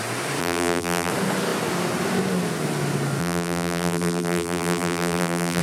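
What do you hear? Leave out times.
Land Rover Defender's engine pulling hard as the SUV wades through a deep, muddy water-filled rut, with water surging and splashing against the body.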